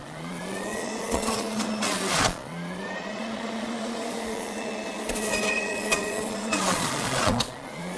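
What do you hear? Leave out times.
A Breville centrifugal juicer's motor runs with a steady whine.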